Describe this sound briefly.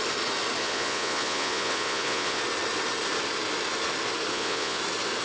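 Dumore toolpost grinder running, its wheel taking light cuts on the 60-degree headstock center of a South Bend 9-inch lathe: a steady hissing grind with a faint whine that wavers slightly in pitch.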